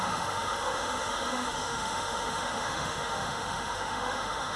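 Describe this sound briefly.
Case MXM 120 tractor's diesel engine running as it pulls a slurry tanker and injector across grassland, the engine note shifting up and down in pitch a few times.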